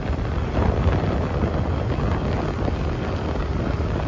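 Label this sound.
vehicle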